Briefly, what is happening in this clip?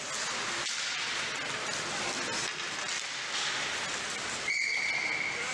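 Youth ice hockey game play in an arena.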